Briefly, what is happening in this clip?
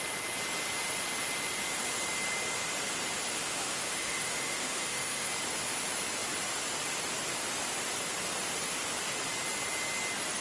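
Garrett GTCP85 gas-turbine APU running: a loud, even roar with a steady high-pitched whine.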